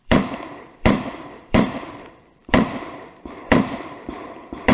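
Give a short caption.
Glock 19 9mm pistol firing in rapid strings: about fourteen loud, sharp shots in groups of two to six.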